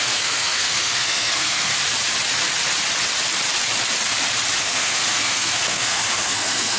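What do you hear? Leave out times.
Rushing water of a river, a steady even hiss.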